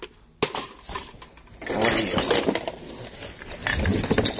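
A cardboard box being handled and its contents rummaged: rustling and scraping with light clinks and knocks, louder about two seconds in and again near the end.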